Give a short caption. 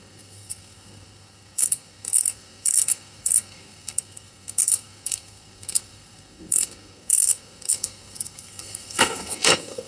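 Hobby knife scraping the chrome plating off a small plastic model part in short, quick strokes.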